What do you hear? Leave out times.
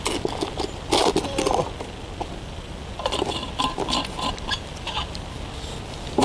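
Lagotto romagnolo puppy eating at the ground, with irregular crunching and crinkling and scattered small clicks.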